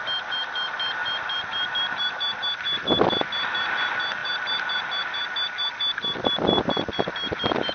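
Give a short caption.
A paragliding variometer beeping steadily in rapid pulses, its pitch sinking slightly and rising again as the climb rate changes: the tone of climbing in a thermal.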